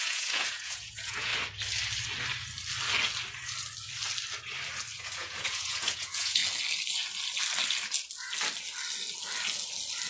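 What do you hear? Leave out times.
Water spraying from a garden hose onto plants, a steady hiss.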